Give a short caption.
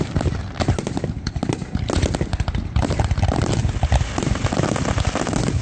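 Fireworks display.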